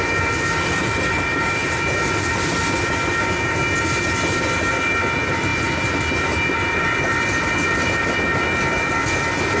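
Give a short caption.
A Norfolk Southern freight train's tank cars and covered hopper cars rolling past close by: a steady rumble and clatter of wheels on the rails, with a steady high-pitched ringing held over it.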